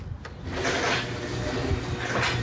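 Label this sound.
insulation blower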